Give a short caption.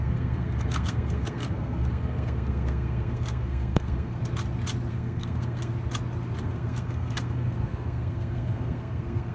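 A plastic Rubik's Cube being twisted by hand.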